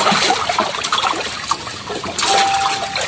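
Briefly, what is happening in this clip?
Water splashing and dripping in irregular bursts as live fish are scooped by hand out of a fine-mesh net in shallow water and dropped into water-filled plastic drums.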